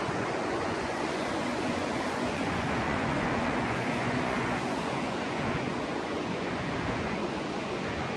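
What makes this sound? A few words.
metro train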